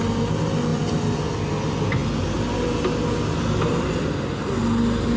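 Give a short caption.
SANY crawler excavator's diesel engine and hydraulic pump running under load, a steady hum with a whining tone that swells a few times as the machine works and travels.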